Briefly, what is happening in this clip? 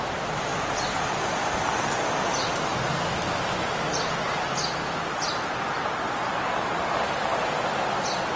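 Small birds chirping repeatedly, short high downward chirps at irregular intervals, over a steady hiss of outdoor background noise.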